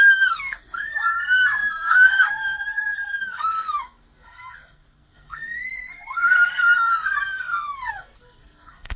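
High-pitched squealing and screaming voices in a string of long, gliding shrieks, then a pause and another long shriek. A few sharp knocks come near the end.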